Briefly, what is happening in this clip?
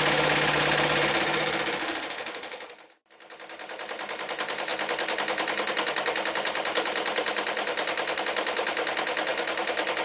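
Reads Z233 electric sewing machine running at speed.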